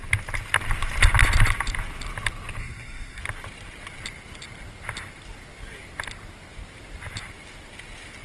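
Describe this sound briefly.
Mountain bike ridden fast down a rocky, rutted dirt trail, heard from a helmet camera: tyres on dirt and stones, the bike rattling and knocking over bumps, and wind rushing over the microphone.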